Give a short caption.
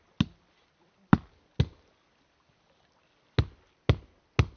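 Axe blows chopping into wood.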